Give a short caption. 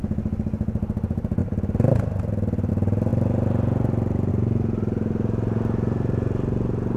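Suzuki V-Strom's V-twin engine running under way, heard from the rider's position with road and wind noise. The engine note shifts up and down several times.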